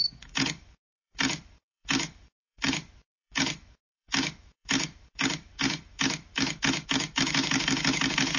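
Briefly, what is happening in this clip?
Songs of several different wild birds in short pieces that cut off abruptly one after another.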